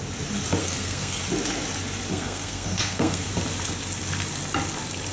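Sliced onions frying in a pan, sizzling steadily and growing louder about half a second in, with a utensil stirring them and clicking against the pan a few times.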